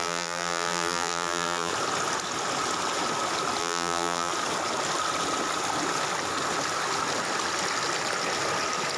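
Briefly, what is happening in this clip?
Water rushing over rocks.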